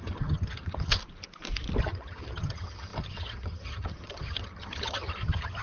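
Wind buffeting the microphone in irregular gusts, with water lapping and slapping against a small outrigger boat.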